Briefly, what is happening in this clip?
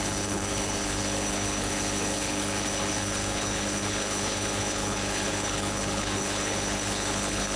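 Steady electrical mains hum and buzz with a faint high-pitched whine, unchanging throughout.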